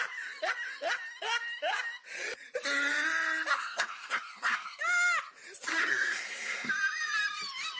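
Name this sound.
laughter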